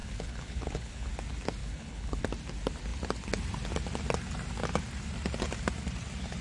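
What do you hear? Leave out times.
Steady rain falling on garden plants.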